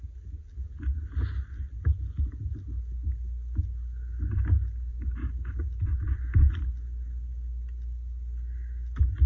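Fingers pressing and rubbing on a paper collage card, with soft scratchy rustles and light knocks on the tabletop, a few knocks coming near the end. A low steady hum lies under it.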